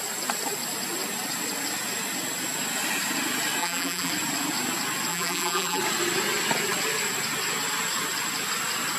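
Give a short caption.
Outdoor ambience of insects in the trees: a thin steady high whine and a fast, regular pulsing chirp.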